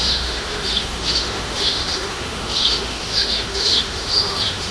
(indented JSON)
{
  "title": "Groß Neuendorf, Oder - Ufer / river bank",
  "date": "2010-05-23 12:40:00",
  "description": "am Ufer / river bank, insects, frogs, birds, people talking, ambient",
  "latitude": "52.70",
  "longitude": "14.41",
  "altitude": "9",
  "timezone": "Europe/Berlin"
}